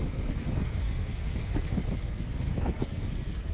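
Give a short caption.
Wind buffeting the microphone and tyre rumble from a road bike descending at about 35 to 40 km/h, with a few light knocks from bumps in the road.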